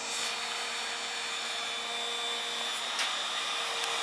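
A 1500-watt heat gun running steadily, its fan blowing with a faint steady hum, with a couple of light clicks over it.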